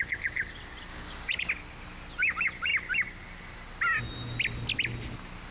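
A small songbird chirping faintly: quick runs of short, high chirps, several notes at a time, repeating with brief pauses between them.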